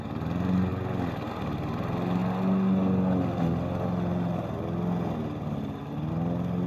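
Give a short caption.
Walk-behind rotary lawn mower's small engine running while mowing, its pitch dipping and recovering.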